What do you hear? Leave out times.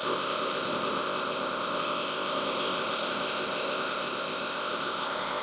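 Bissell SpotClean Pro carpet extractor running steadily, its suction motor giving a high, even whine over a steady rushing noise as the hand tool extracts a car floor mat.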